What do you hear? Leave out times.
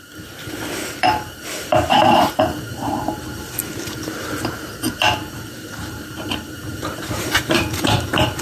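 Irregular metal clinks and scrapes as a V-belt pulley with a re-bored hub is slid and worked by hand onto the steel shaft of a 3 hp electric motor, a snug fit.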